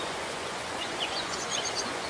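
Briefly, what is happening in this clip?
Steady rain hiss.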